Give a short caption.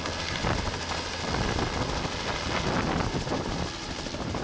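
Light helicopter lifting off, its engine and rotor running steadily under rough gusts of noise.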